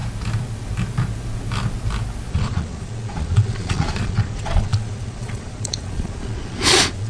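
Scattered faint clicks of a computer mouse and keyboard, with one louder click about six and a half seconds in, over a low steady hum.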